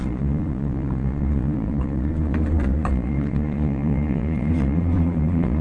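Steady low rumble of a moving passenger train heard from inside the carriage, with a faint steady high whine. A few light clicks and rustles come from clothing rubbing on the body-worn camera partway through.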